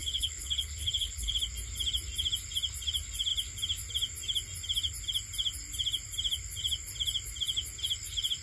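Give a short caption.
Night insects.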